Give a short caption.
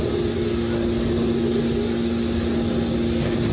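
Hydraulic scrap metal baler running as its hydraulic cylinder swings the top lid down over the press box: a steady two-note hum from the hydraulic power unit over a low rumble.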